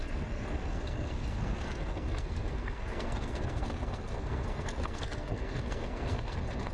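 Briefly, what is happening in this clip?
Mountain bike rattling over a rough, rocky dirt road: a steady low rumble from the tyres with frequent clicks and knocks from the bike jolting on the bumps.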